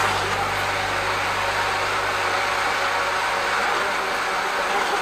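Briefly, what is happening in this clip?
High-pressure drain jetter running, its hose and turbo drill nozzle jetting water inside a blocked toilet drain: a steady rushing noise.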